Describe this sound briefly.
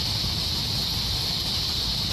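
Outdoor ambience: wind rumbling on the microphone under a steady high-pitched hiss.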